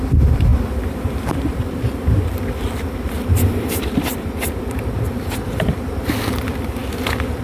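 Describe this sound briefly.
Honeybees buzzing in a steady hum around opened hives, with scattered light clicks and a few heavier knocks through it.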